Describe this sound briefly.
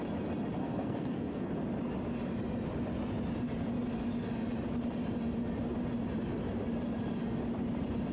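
Freight train of covered hopper cars rolling past at speed: steady noise of steel wheels running over the rails, with a steady hum underneath.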